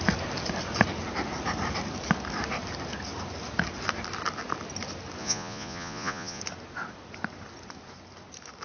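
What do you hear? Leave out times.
A Shiba Inu–Schipperke mix puppy chewing a tennis ball close up: teeth on the felt-covered rubber give irregular clicks and crunches.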